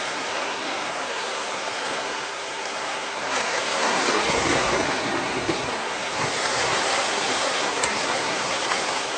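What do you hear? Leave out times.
Sea waves washing against the rocky shore below: a steady rushing that swells and eases several times, loudest about a quarter of a minute in.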